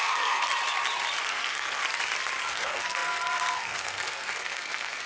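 Concert audience applauding, with scattered cheers over the clapping, slowly dying down.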